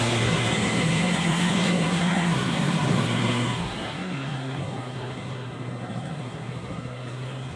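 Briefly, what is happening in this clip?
John Deere 5050D tractor's three-cylinder diesel engine running hard under load, towing a trolley loaded with soil up a dirt ramp. It grows louder as the tractor comes close.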